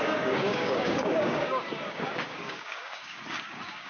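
Indistinct voices of people talking in the open air, dying down after about two and a half seconds. Two sharp clicks come about a second in and about two and a half seconds in, the first the loudest moment.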